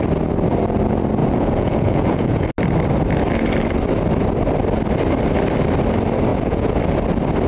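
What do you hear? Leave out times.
A KTM trail bike's engine running under way on a dirt track, mixed with wind buffeting the helmet-mounted camera's microphone. The sound is steady.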